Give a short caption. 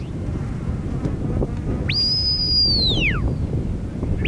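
Sheepdog handler's whistle commands to a working Border Collie on the gather, directing the dog from a distance. A short rising note and a quick upward sweep come early.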